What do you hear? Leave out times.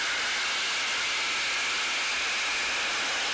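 FTS electric supercharger, a larger compressor on a 24 V sealed lead-acid pack, running flat out with a loud, steady rush of air.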